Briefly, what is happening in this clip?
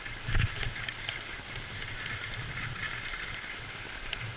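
Skis running downhill over packed snow, heard through a GoPro.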